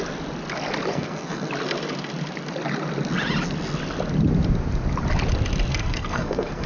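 Wind buffeting the microphone at the water's edge, with a strong gust about four and a half seconds in, over small waves lapping at the bank.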